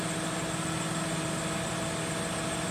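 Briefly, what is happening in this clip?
Crane's diesel engine running steadily under load while hoisting a chiller, a low hum with a faint whine that comes and goes.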